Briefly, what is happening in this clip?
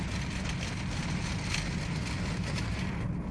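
Car engine running and road noise heard from inside the cabin while driving.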